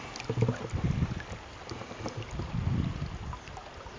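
Water splashing and sloshing as a hooked brown trout is drawn to the surface and grabbed by hand. Irregular low rumbles from handling or wind on the microphone come twice, about half a second in and again near three seconds.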